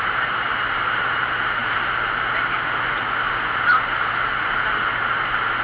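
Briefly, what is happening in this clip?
Steady road and wind noise of a vehicle travelling at speed, an even hiss over a low steady hum.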